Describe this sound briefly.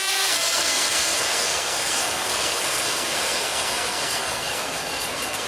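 A freight train of autorack cars rolling steadily past, wheels clicking over the rail joints with faint steady squealing tones.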